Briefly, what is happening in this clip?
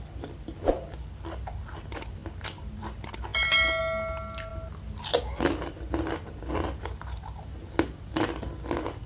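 Close-miked chewing and crunching of crispy fried spicy macaroni.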